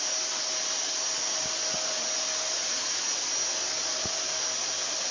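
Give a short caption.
Canister vacuum cleaner running steadily with a high whine, its exhaust blowing air upward.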